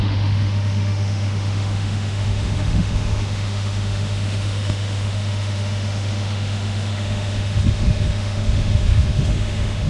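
Water spilling steadily from a koi pond's cascade into the pond, over a steady low hum. About seven seconds in, uneven low rumbles come and go for a few seconds.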